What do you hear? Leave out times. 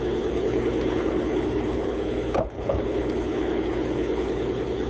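A steady machine hum runs throughout.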